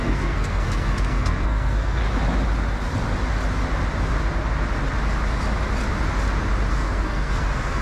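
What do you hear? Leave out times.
Steady low motor-like rumble with an even hiss, with faint scraping strokes of a broad blade over swordfish skin.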